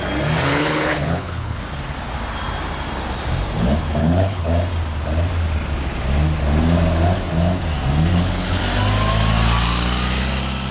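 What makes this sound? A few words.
car engine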